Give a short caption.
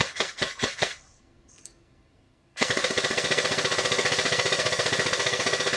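Airsoft HK416 rifle firing single shots in semi-auto, played back sped up: a few separate shots.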